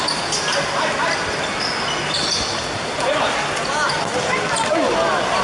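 A football being kicked on an artificial-turf pitch, with one sharp thud about four seconds in among lighter touches, as players' shouts rise into cheering near the end as a goal goes in.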